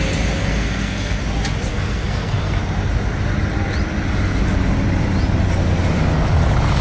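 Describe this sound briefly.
Road traffic passing nearby.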